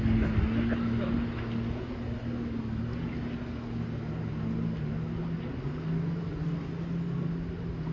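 Jet ski engine running out on the water, a steady drone that drops in pitch about two thirds of the way through as the craft eases off, over a wash of wind and water noise.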